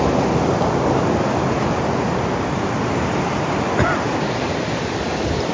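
Steady wash of Gulf of Mexico surf mixed with wind on the microphone.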